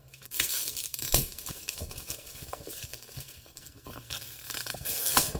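Clear plastic wrap being torn and peeled off a cardboard box, crinkling throughout, with louder rips about a second in and near the end.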